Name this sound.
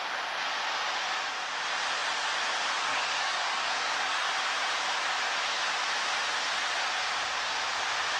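steam locomotive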